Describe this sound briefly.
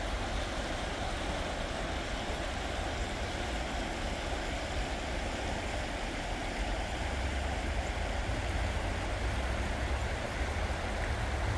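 Creek water rushing steadily over rocks, with a steady low rumble underneath.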